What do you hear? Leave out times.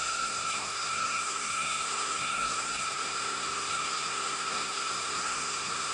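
FPV drone's brushless motors and propellers whining loudly and steadily, heard close up through the onboard camera's microphone, the pitch wavering slightly with the throttle.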